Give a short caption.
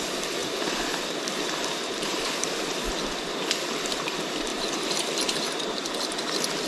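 River water running steadily over rocks, a constant rushing hiss, with a few light clicks.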